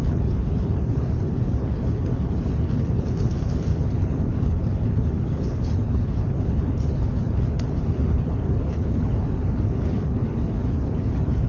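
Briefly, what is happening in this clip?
Steady low rumble of an Airbus A330-900neo airliner heard from inside the cabin, holding an even level with no sudden changes.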